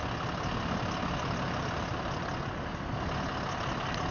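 Steady low rumble of a Union Pacific freight train rolling away, its wheels running on the rails, with an even hiss and no change in level.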